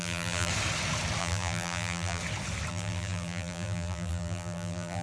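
Sabudana vadas deep-frying in a large kadai of hot oil, sizzling loudly at first and easing off a little, over a steady low rumble.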